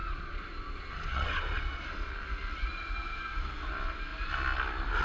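Radio-controlled model airplane flying past, its motor and propeller drone swelling twice and gliding in pitch as it passes, over a steady wind rumble on the microphone.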